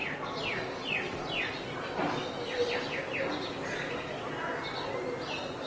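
A bird chirping: a run of quick falling notes, about two a second, that grows fainter after a few seconds.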